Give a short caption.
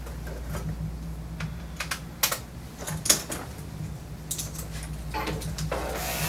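Scattered clicks and clacks of grooming tools being handled and picked up from a pegboard, over a steady low hum.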